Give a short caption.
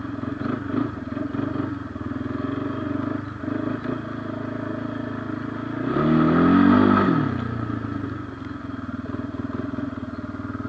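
2014 Kawasaki Brute Force 300 ATV's single-cylinder four-stroke engine running at low riding speed, blipped up a few times.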